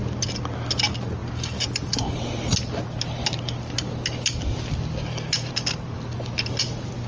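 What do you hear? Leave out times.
Small metal tools and fittings clinking and jangling as they are handled, in a string of short sharp clinks over a steady low mechanical hum.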